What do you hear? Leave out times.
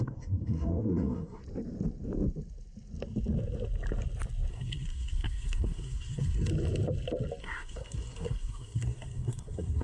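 Muffled underwater rumble and sloshing with irregular knocks and scrapes, as a camera in a waterproof housing is moved about inside a boat's bow thruster tunnel.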